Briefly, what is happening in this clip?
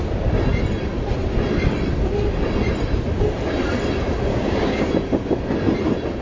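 Loaded coal cars of a freight train rolling past: a steady rumble of steel wheels on the rails, with repeated clicks as the wheels cross rail joints.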